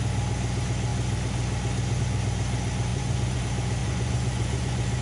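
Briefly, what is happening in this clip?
Chrysler 360 small-block V8 idling steadily.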